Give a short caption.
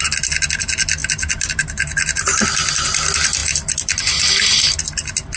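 Wooden stir stick scraping and ticking against the inside of a small plastic cup as thinned paint is stirred: a faint, quick, irregular scratching.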